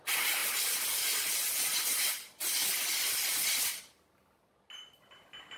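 Two blasts of compressed air from an air blow gun, each about two seconds long with a short break between, blowing dust out of a scooter's open CVT transmission case. A few faint clicks follow.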